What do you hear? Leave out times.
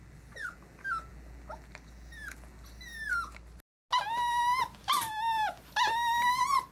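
Maltese dog whining.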